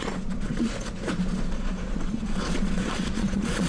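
A bag strap with metal clip hardware being pulled out and handled: rustling with many small, irregular clicks and clinks of the metal clips.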